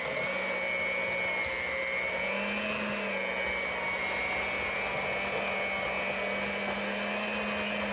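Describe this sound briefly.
Electric hand mixer running steadily, its beaters churning through thick mashed-potato filling in a glass bowl: a continuous motor hum with a high whine, the pitch wavering slightly as the load changes.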